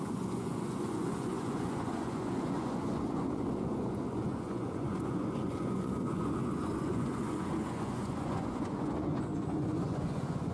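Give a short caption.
Heavy diesel goods lorries driving past on a wet highway: a low engine drone with the hiss of tyres on the rain-soaked road, swelling and fading as each lorry approaches and passes.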